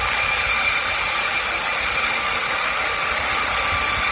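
MD Explorer turbine helicopter hovering: a loud, steady turbine whine with two held tones over an even rush of air, cutting off abruptly near the end.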